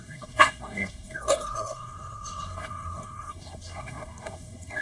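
Brown hens feeding and calling: short chirping notes, two sharp clicks in the first second and a half, then one long steady high note held for about two seconds.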